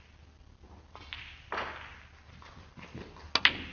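Snooker cue tip striking the cue ball: a sharp double click near the end, after a few soft rustles in an otherwise quiet arena.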